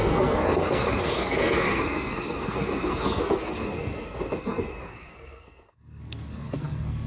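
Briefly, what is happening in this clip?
Train running on rails, rumbling and swelling in loudness with bursts of high wheel squeal.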